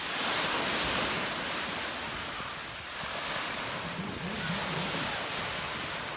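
Small waves washing onto the beach in the shallows, with wind buffeting the microphone; the surf swells about half a second in and again around four seconds.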